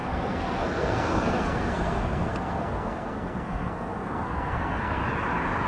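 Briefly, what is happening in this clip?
Jet aircraft noise on an airport ramp.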